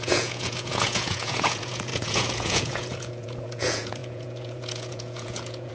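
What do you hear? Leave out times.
Handling noise from a handheld phone camera moved against an aquarium.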